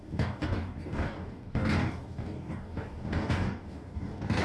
enscherange, rackesmillen, belt drive - enscherange, rackesmillen, flour mixer 02
At the roof level of the old mill. The sound of the flour mixers internal mechanic.
Im Dachgeschoß der Mühle. Eine Aufnahme der inneren Mechanik des Mehlmischers.
À l’étage sous le toit du vieux moulin. Le bruit extérieur du moulin à farine.